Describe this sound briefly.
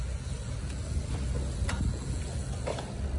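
Rumbling wind and road noise on the microphone while moving along with a bicycle held in a wheelie, with three sharp clicks.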